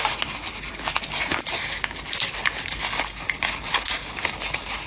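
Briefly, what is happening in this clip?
Origami paper crinkling and crackling as fingers fold, press and shape its many thick layered folds, with irregular sharp crackles throughout.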